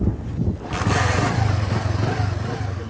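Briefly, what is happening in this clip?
A motorcycle engine running at idle.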